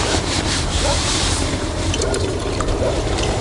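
Rustling of a cloth bag as live fishing maggots are shaken out of it into a glass bowl, with a faint trickling patter of them falling in.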